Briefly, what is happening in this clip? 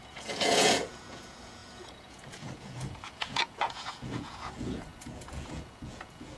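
Paintbrush scrubbing across a large sheet hung on a wall: a run of short, irregular rubbing strokes.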